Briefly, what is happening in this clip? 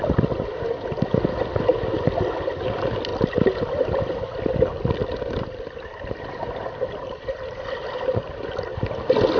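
Muffled water sloshing and gurgling around an action camera held underwater, with scattered small knocks and clicks.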